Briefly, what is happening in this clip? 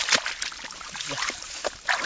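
Dry rice stalks and grass rustling and crackling in irregular sharp clicks, with small splashes of muddy water as hands grope in a shallow pool.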